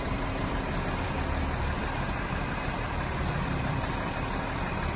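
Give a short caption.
Volvo A35F articulated hauler's D13 six-cylinder diesel running steadily as the dump body is hydraulically raised.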